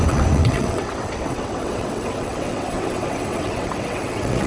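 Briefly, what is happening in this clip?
Tennis racket striking the ball on a serve.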